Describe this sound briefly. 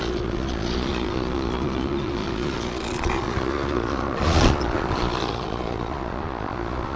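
Kawasaki KLE500's parallel-twin engine running loud and steady at high revs.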